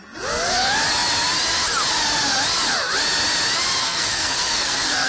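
FPV quadcopter's brushless motors and propellers spinning up from rest with a rising whine, then running loud and steady. Their pitch wavers and dips briefly twice as the throttle changes.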